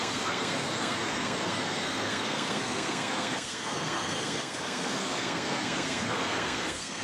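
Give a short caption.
Sawmill machinery running: a loud, steady roar of mill noise with a few short dips in level.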